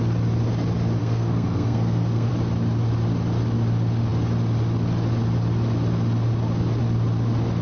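Cabin drone of a Cessna T303 Crusader's twin turbocharged six-cylinder piston engines and propellers in steady cruise: a loud, constant low hum with a slow, even pulsing.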